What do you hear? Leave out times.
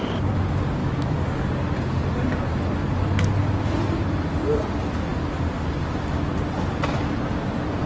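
Steady city street traffic noise with a low, on-and-off hum, faint voices and a few sharp clicks.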